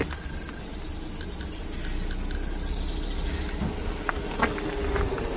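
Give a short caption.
Insects buzzing steadily in a high, even band.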